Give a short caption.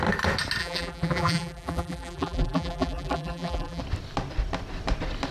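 Handling clatter of metal fittings and a pressure gauge assembly against a hard plastic carrying case. There are a few clicks.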